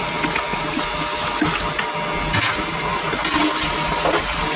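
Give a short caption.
Chilli chicken sauce sizzling and bubbling in a nonstick frying pan, with a spatula knocking and scraping against the pan a few times.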